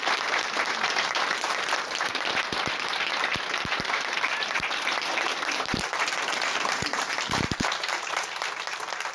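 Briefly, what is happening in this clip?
A small audience applauding, starting sharply and keeping up a dense patter of claps.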